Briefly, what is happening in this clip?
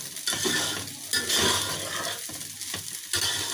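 Flat metal spatula stirring fried rice in a large aluminium pan over full heat: the rice sizzles steadily.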